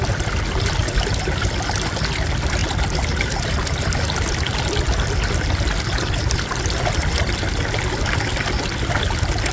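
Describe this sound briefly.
Water of a small brook pouring and trickling steadily over a low stone step between rocks.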